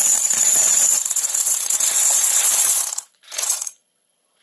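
Dried chickpeas poured from a plastic bag into a glass bowl: a dense rattling of hard peas striking the glass and each other. The pour stops about three seconds in, with one short last trickle just after.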